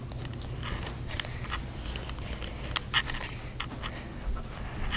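Scattered soft clicks and rustles close to a handheld phone's microphone, from a small dog moving against it, mixed with handling noise.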